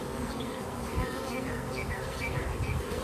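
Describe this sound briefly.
Honeybees buzzing steadily around an opened nuc hive while its frames are lifted out, a continuous low hum.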